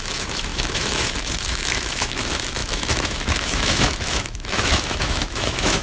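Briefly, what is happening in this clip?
Thin clear plastic bag crinkling continuously as it is handled and pulled open, with a few sharper, louder crackles along the way.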